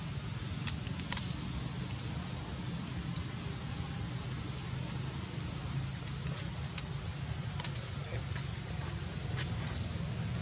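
Insect drone: one steady high-pitched tone, unbroken, over a low rumbling background, with a few faint clicks.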